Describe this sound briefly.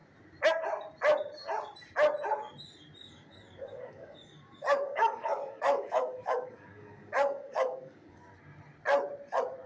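Shelter kennel dog barking in repeated clusters of sharp, loud barks, several at a time with short pauses between.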